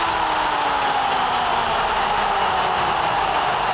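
A football commentator's drawn-out goal cry, one long held note sliding slowly down in pitch and fading just before the end, over stadium crowd noise.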